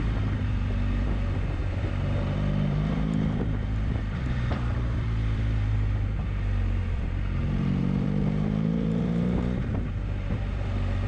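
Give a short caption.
BMW GS boxer-twin motorcycle engine under way, revving up in repeated rising sweeps as it accelerates out of bends and falling back as the throttle closes.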